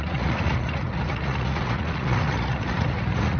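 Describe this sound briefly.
A minibus in motion, heard from inside the cabin: a steady low rumble of engine and road noise.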